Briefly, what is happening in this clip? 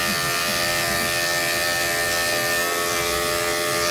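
Electric dog grooming clipper running with a steady buzz.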